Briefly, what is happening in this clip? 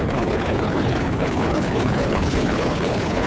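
Steady wind rushing over a phone's microphone at an open car window, with the car's road noise beneath.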